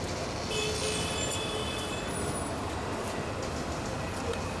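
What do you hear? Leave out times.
Busy outdoor street ambience: road traffic running steadily, short horn-like toots now and then, and the voices of a gathered crowd talking among themselves.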